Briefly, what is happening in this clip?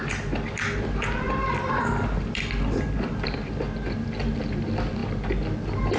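Close-miked eating sounds: a person chewing and biting food, with scattered sharp wet clicks and smacks of the mouth.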